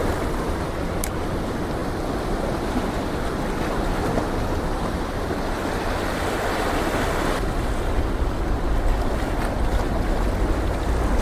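Seawater of a lagoon inlet rushing and washing over the shoreline rocks: a steady noise without pauses, with wind rumbling on the microphone underneath.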